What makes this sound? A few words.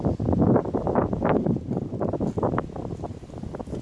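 knocking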